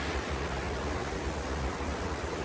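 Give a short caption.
Steady roar of Montmorency Falls, a tall waterfall plunging into its basin, under a low rumble of wind on the microphone.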